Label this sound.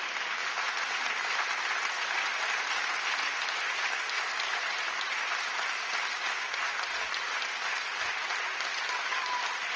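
audience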